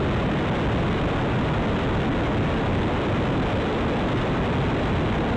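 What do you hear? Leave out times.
Radjet 800 electric flying wing's motor and pusher propeller at sustained high throttle, heard from a camera on board the plane, mixed with the rush of air over the airframe. The sound is loud and steady, a dense roar with no change in pitch.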